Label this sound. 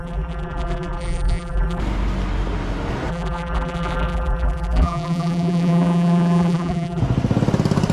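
motorcycle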